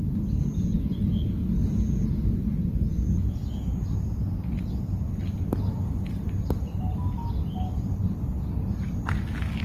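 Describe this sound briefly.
Outdoor garden ambience.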